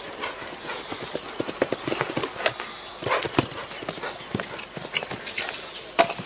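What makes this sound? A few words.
horse hooves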